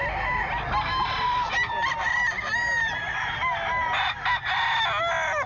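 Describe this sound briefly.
Many roosters crowing over one another, with clucking, in a dense overlapping chorus.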